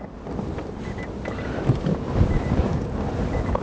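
Rustling and wind noise on the microphone, a rough steady rush with low rumbles, while a person climbs into a car's driver's seat with the camera.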